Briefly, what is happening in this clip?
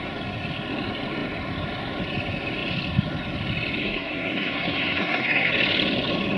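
A CFR class 060-DA (LDE2100) diesel-electric locomotive's Sulzer twelve-cylinder diesel engine running as the freight train approaches, growing steadily louder.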